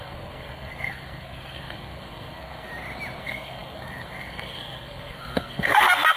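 Outdoor background with birds chirping faintly. About five and a half seconds in, loud laughter breaks out in rapid rhythmic pulses.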